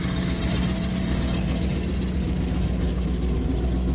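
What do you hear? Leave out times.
Hot rod roadster's engine running with a loud, steady low exhaust note as the car drives off.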